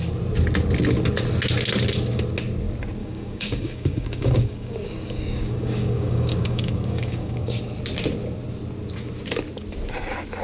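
Freezer humming steadily with its door open, while plastic-wrapped frozen packages crinkle and bottles knock as bottled water is taken out. The hum fades near the end.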